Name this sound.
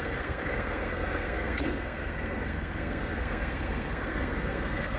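engine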